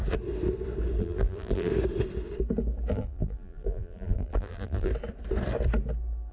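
Underwater sound through an action camera's housing: a steady low rumble and swish of moving water, with scattered clicks and knocks.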